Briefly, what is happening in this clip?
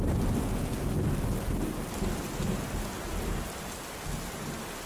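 Thunderstorm.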